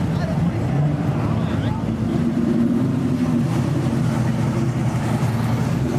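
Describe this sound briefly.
Car engines idling steadily, with people talking around them.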